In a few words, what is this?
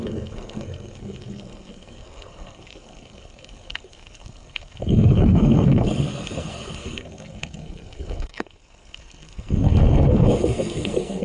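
scuba bubbles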